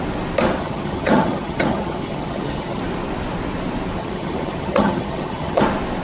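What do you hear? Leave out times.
Hammer striking a tyre-type flexible coupling to drive it onto a shaft between motor and pump.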